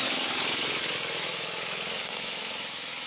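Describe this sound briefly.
Small engine of a large off-road motor scooter running as it is ridden over rough ground, its revs rising and falling.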